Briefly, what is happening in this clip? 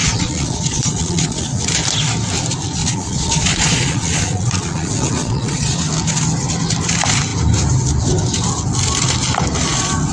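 Dry sand-cement lumps crushed and crumbled by hand: a steady gritty rustle of pouring grains with scattered sharp crackles as pieces snap apart.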